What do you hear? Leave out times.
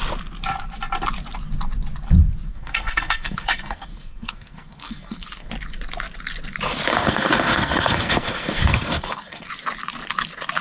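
A dog chewing and crunching on chips, in irregular bouts with short pauses.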